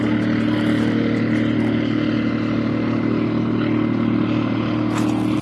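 An engine running steadily at constant speed: an even, low hum with a hiss over it, cutting off abruptly near the end.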